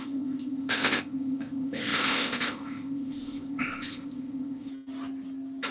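A steady low hum, held at one pitch, with several short hissing noises over it; the loudest come about half a second in and between one and a half and two and a half seconds in.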